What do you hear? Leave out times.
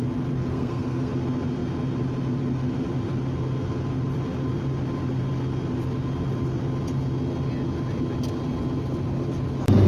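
A turboprop airliner's engines and propellers drone steadily, heard from inside the cabin.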